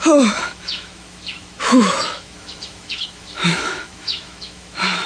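A young female anime voice gives short vocal outbursts about every one and a half seconds, four times, each falling in pitch with a breathy edge. Faint short bird chirps sound in between.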